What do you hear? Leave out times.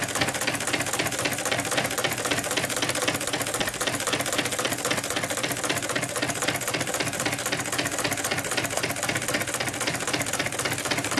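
Meccano-built twin-cylinder Stirling engine running steadily with a fast, even clatter of clicks: its displacers landing at each end of their travel, which gives the engine its best performance.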